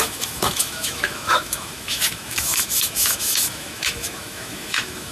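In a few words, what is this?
paper handling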